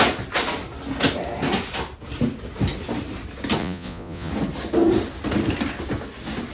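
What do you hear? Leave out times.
Large cardboard shipping box being shifted on a countertop and its flaps pulled open: irregular cardboard scraping and rustling.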